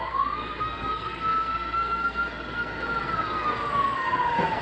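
Siren wailing: its tone sweeps quickly up at the start, then falls slowly in pitch for about four seconds.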